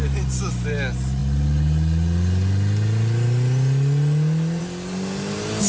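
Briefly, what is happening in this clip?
Turbocharged VW Voyage engine heard from inside the cabin, pulling hard under acceleration.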